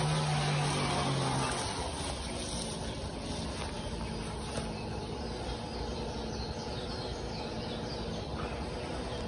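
A motor hum rises in pitch and holds for about two seconds, then fades into a steady rushing background with faint high bird chirps.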